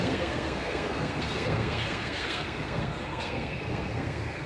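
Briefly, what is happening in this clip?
Electric bumper car running, heard from inside it: a steady rattling rumble, with a few short knocks and scrapes along the way.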